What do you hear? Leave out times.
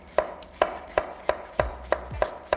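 Chef's knife slicing a peeled cucumber into thin rounds on an end-grain wooden chopping board. A couple of separate knocks come first.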